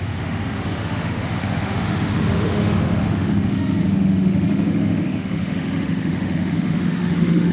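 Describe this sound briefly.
SUV engine running as it drives slowly along a sandy track past the camera, a steady hum that grows louder as the vehicle comes close.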